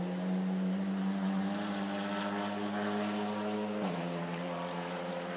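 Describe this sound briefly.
2020 Cupra Leon Competición TCR race cars, with 2.0-litre TSI turbocharged four-cylinder engines, passing at speed on track. The engine note climbs and falls, with sudden jumps in pitch at the sequential gearbox's shifts.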